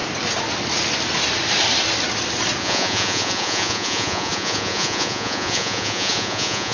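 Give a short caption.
Automatic glass-vial inspection machine running: a steady, dense clatter of many small clicks as glass vials rattle through its chain-driven conveyors and star wheels.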